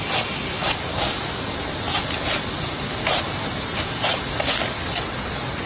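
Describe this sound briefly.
Broom swept across a concrete walk.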